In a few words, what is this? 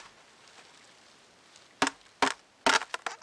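branches snapping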